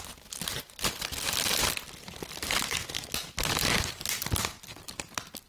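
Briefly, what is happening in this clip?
Crunchips crisp bag of metallised plastic foil crinkling as it is handled.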